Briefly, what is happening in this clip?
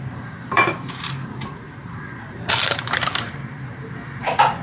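Dry torn bread being crushed and mixed by hand in a pan, the crusts crackling in a few short, sudden bursts.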